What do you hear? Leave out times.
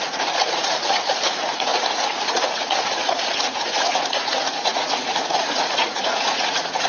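Steady outdoor crowd ambience with many small scattered clicks and jingles, among them the hooves and harness of horses standing and shifting about.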